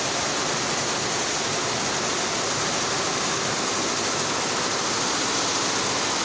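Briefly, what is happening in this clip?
A multi-head MAYA computerised embroidery machine running at high speed.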